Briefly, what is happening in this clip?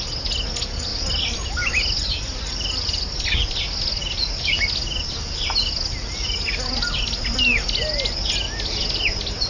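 Bush ambience: insects trilling in a steady pulsing chorus.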